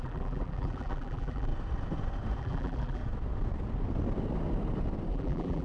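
Wind rushing over the microphone of a moving motorcycle, a steady low rumble, with the Royal Enfield Interceptor 650's parallel-twin engine running underneath at cruising speed.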